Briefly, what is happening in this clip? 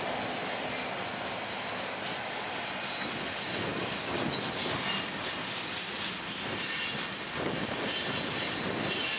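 Union Pacific rock train's loaded freight cars rolling past: steady wheel-on-rail rumble with repeated clacking over rail joints and a thin, steady high wheel squeal.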